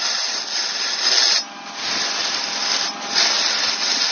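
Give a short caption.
Red incense wood spinning on a wood lathe against a hand-held turning tool: a rough, continuous scraping hiss over a faint steady whine.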